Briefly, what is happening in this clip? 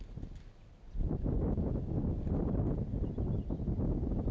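Wind buffeting a body-worn action-camera microphone, a low rumble that swells and drops in uneven gusts, with faint bird chirps now and then.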